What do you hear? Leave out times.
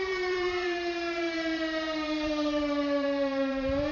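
Railway (PKP) siren wailing.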